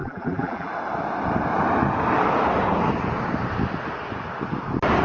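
Wind buffeting the microphone: a rushing noise with irregular low rumbles that swells about two seconds in.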